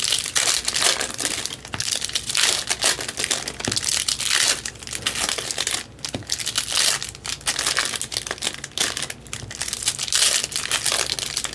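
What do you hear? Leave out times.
Foil-wrapped Topps Chrome baseball card packs being torn open one after another, the wrappers crinkling and tearing in quick repeated bursts.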